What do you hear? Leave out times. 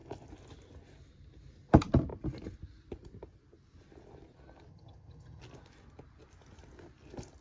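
Oranges and a plastic hand citrus reamer being handled on a metal tray.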